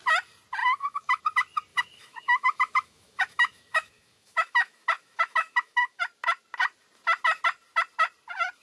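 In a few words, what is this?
turkey call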